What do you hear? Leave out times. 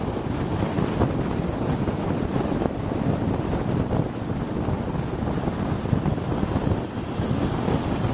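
Wind rushing over the microphone of a motorcycle riding steadily at road speed, with engine and road noise underneath.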